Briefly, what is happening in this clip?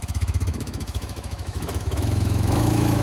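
CFMoto Terralander 500 ATV engine running as the quad is ridden off.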